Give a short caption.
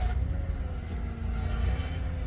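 Diesel engine running steadily, heard from inside the cab of a Hitachi ZW50 compact wheel loader while a firewood processor works.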